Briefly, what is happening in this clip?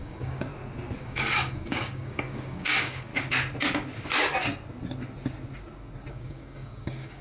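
Kitchen knife cutting green vegetable stalks on a cutting board.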